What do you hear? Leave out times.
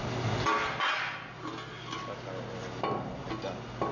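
A loose steel bracket handled against a steel trailer frame: scraping, with a few metal clinks and knocks.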